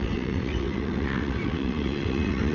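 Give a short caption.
Double-stack intermodal freight train rolling past: a steady loud rumble of steel wheels on rail.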